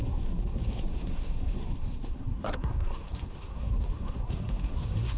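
Electric scooter riding over a rough dirt trail: a steady low rumble from the ride and wind buffeting a helmet-mounted microphone, with one sharp knock about two and a half seconds in.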